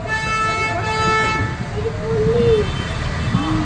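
A steady, horn-like honk lasting about a second and a half, with voices behind it.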